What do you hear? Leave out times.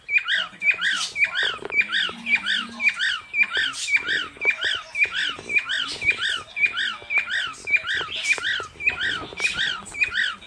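Cockatiel giving its laugh.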